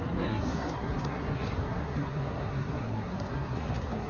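Steady low rumble of city street traffic, with faint talking.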